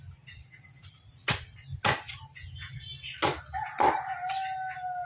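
Four sharp chopping strikes as the roots of a potted bougainvillea are cut back. A rooster crows once in the background, starting about three and a half seconds in with a held call that drops slightly at its end.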